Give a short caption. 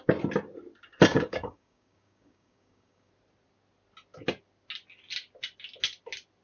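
Scattered metallic clinks and knocks as Honda MT5 gearbox gears and shafts are handled and set down during assembly.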